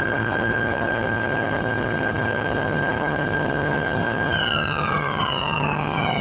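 Blast warning siren sounding one steady high tone, then winding down in pitch from about four seconds in. It is the warning signal before a rock blast.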